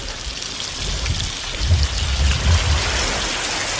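Kahawai fillets sizzling steadily in melted butter in a pan over charcoal, with a low rumble swelling in and out around the middle.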